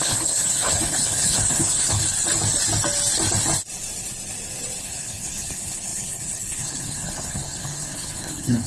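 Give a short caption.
Oil sizzling as sliced onions fry in a stainless-steel pressure cooker, with a wooden spatula scraping and clicking against the pan.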